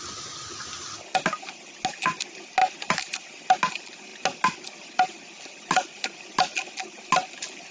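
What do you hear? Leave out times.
Axe blows chopping into fresh-cut wood.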